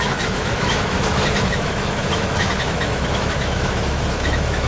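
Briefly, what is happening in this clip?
A tour tram's engine running as it drives along a bumpy dirt track, with frequent rattles and knocks from the ride.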